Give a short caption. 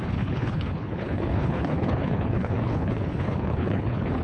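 Strong wind buffeting the camera's microphone, a loud, steady low rumble.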